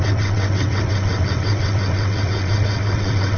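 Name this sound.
metal lathe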